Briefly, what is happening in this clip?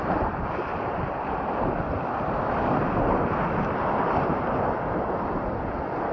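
Whitewater rapids rushing and splashing around a kayak as it runs the river, with wind buffeting the microphone.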